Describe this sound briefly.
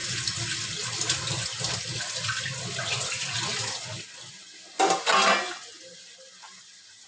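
Water poured onto hot oil and ground spices in a kadai, sizzling loudly the moment it hits and hissing steadily.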